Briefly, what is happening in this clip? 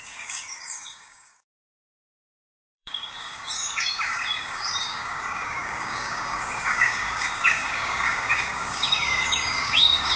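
Many birds chirping and singing together, a recorded birdsong ambience.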